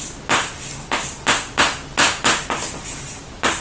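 Chalk on a chalkboard, written in quick strokes: a series of about ten sharp taps and short scrapes, each stroke dying away fast.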